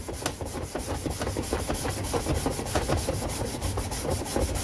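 Fine sandpaper rubbed quickly back and forth by hand over the oxidized plastic top cover of a Husqvarna 2100 chainsaw: a steady run of short scratchy strokes as the chalky oxidized surface is sanded off.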